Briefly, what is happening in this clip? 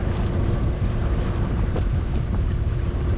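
Boat under way: a steady engine drone beneath heavy wind buffeting on the microphone.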